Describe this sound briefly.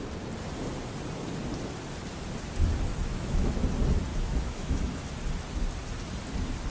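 Thunderstorm.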